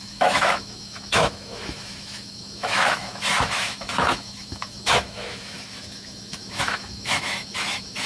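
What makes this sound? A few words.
shovel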